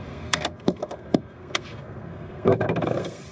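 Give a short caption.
Hands and tools working at a truck camper slide-out's roller bearing mount: scraping and rubbing against the metal slide rail.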